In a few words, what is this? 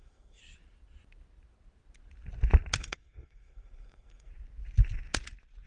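handling noise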